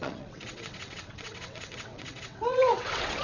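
Water splashing and sloshing in a baptismal immersion tank as a person is lowered into it. About two and a half seconds in, a loud voice rises and falls briefly.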